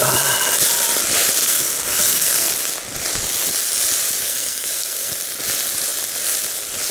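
Seasoned horumon (offal) sizzling on a wire mesh grill over charcoal: a steady, loud hiss.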